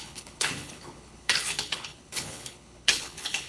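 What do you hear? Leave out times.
Irregular metal clinks and clicks as the stainless steel bolts of a chemical injection pump's bottom flange are worked loose with a ratchet wrench and lifted out.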